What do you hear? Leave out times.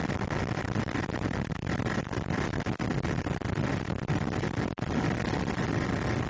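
Yamaha two-stroke outboard motor running steadily with the boat under way, mixed with wind and water noise.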